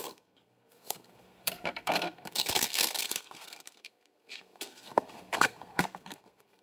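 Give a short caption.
A Panini Chronicles basketball card pack being torn open and handled, its wrapper crinkling and tearing in several bursts.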